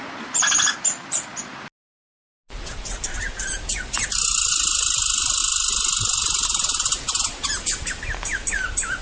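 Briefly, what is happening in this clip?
Striped palm squirrel chirping.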